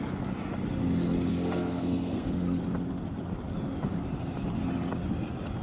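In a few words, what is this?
car engine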